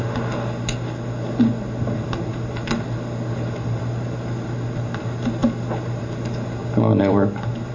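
Meeting-room sound with a steady low electrical hum and scattered light clicks and taps from a laptop being worked. A short burst of a person's voice about seven seconds in is the loudest thing.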